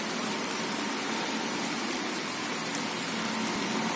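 Steady rain falling, an even hiss with no distinct drops or breaks.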